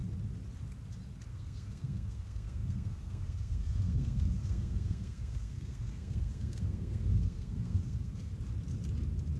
RainInsideExtended copy
The sound of rain falling on the roof of my garage. Recorded from inside the garage.
garage, hitting, indoor, inside, outside, Rain, roof